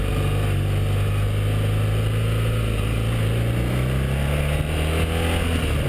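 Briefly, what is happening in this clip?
BMW R1200R boxer-twin motorcycle engine heard from the rider's seat while descending a winding mountain road, its note repeatedly rising and falling as the throttle opens and closes through the bends, with a steady rush of wind noise.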